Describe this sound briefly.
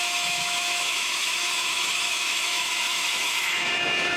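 Ikegai VMX-4 CNC vertical machining center running with a steady whine.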